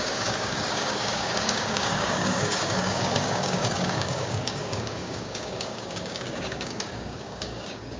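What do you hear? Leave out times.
HO scale model train rolling past on its track.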